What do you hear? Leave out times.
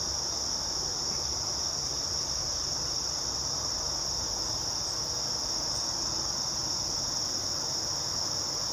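Steady high-pitched chorus of insects in the woods.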